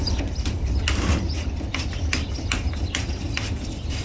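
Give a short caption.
Scattered light clicks and scraping of a MIG gun's screw-on connector being pushed and twisted into the welder's front socket, its threads not yet catching, over a low steady rumble.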